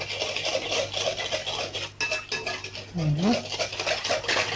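Metal utensil stirring fast in a glass bowl, with rapid clinks and scrapes against the glass, as the liquids and sugar for a brioche dough are mixed together.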